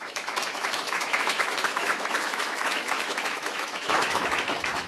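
Audience applauding, many people clapping together; it starts just after the beginning and dies away near the end.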